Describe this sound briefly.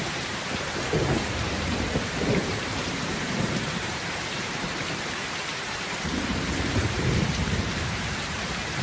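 Heavy rain pouring steadily, with low rumbles of thunder swelling and fading several times.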